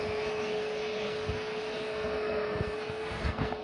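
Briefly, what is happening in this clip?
A motor-driven machine running with a steady whine over rushing air.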